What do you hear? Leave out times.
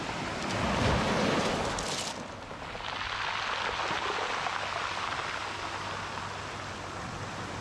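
Sea waves surging and washing onto a beach.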